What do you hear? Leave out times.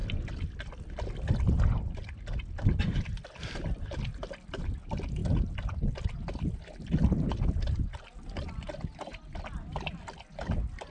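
Golden retriever drinking water poured out for it: irregular lapping and splashing.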